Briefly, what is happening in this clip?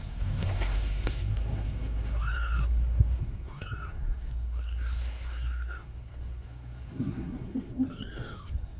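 Kitten mewing.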